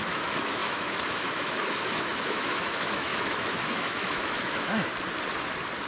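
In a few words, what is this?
river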